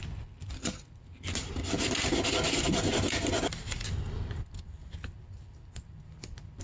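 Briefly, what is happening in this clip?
Sandpaper being handled and taped down to a glass plate with painter's tape.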